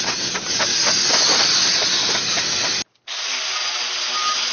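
CRC rust converter aerosol can spraying onto a rusty cast-iron drill press base: a steady hiss that stops abruptly about three seconds in.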